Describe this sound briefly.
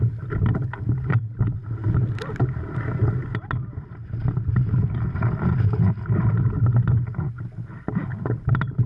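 Hobie Adventure Island sailing kayak running fast through open-ocean chop: a steady low rumble of water rushing past the hull, broken by frequent sharp, irregular slaps as waves and spray hit the boat.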